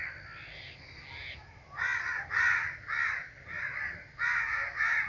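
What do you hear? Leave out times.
A flock of crows cawing over and over, many short harsh calls overlapping into a steady chorus with a few brief lulls.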